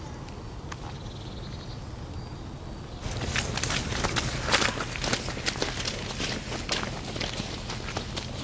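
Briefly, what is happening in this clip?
Footsteps of several people crunching on a dirt-and-gravel forest path.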